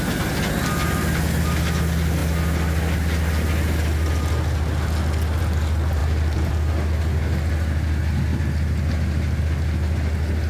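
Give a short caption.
Powerscreen Chieftain 1400 mobile screening plant running on its Deutz diesel engine while it screens soil and stone: a steady, heavy mechanical drone.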